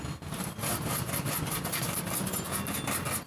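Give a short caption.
Cotton swab scrubbing quickly back and forth over the solder joints of a TV's LED backlight strip, a fast scratchy rubbing.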